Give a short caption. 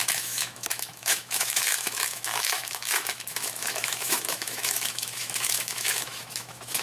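Foil trading-card pack wrappers crinkling and crackling.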